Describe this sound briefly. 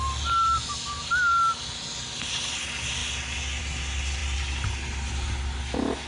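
Clicks and knocks of handling.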